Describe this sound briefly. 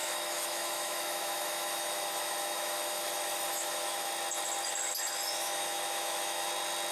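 Microwave oven running with a light bulb inside: a steady electrical hum and buzz.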